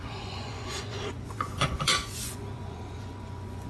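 Cutlery scraping and clinking against a dish as a piece of pie pastry is cut and picked up: a soft scrape, then a few sharp clinks about two seconds in, the last the loudest.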